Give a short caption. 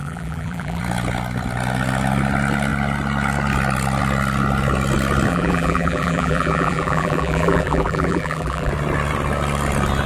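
Mahindra Arjun tractor's diesel engine hauling a heavily loaded trolley.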